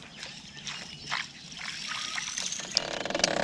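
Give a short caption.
Lakeside outdoor sound with birds chirping and many small clicks and knocks from fishing tackle and the kayak.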